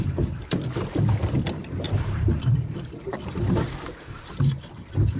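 Water slapping against a small fishing boat's hull in irregular low surges, with wind on the microphone and a few sharp clicks about half a second in.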